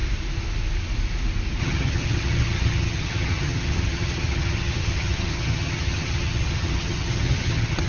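Steady low rumble with a faint hum and hiss: the constant background noise of an indoor aquarium exhibit, with pumps and water running into the turtle pool.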